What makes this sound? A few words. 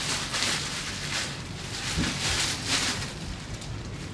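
plastic bag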